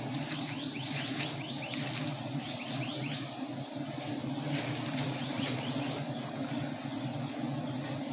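Giant honey bees (Apis dorsata) humming steadily, with runs of quick falling chirps above the hum and leaves rustling.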